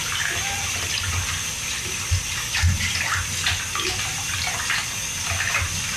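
Tap water running into a plastic basin and splashing as hands wash a small dog in it, with a few low thumps, the loudest about two and a half seconds in.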